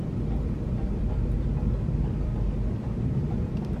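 Steady low vehicle hum heard from inside a car's cabin, the sound of the car running while parked.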